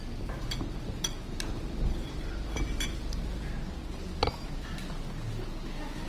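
Metal spoon and fork clinking and scraping against a ceramic bowl while scooping noodles, a handful of sharp clinks with the loudest about four and a half seconds in. A steady low hum runs underneath.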